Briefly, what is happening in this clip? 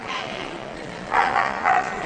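A dog barking in short, sharp yaps, about ten over the stretch, in uneven groups of one to three, over the steady chatter of a crowded hall.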